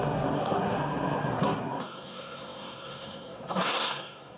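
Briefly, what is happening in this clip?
Coates 7050AX rim clamp tire changer being worked.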